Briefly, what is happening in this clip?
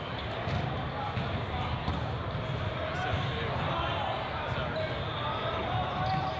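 Echoing hubbub of many voices in a large hall.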